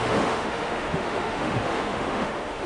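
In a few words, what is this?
ocean waves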